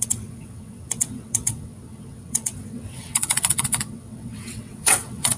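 Typing on a computer keyboard: scattered single keystrokes, a quick run of about ten keys around the middle, and a sharper click about four and a half seconds in.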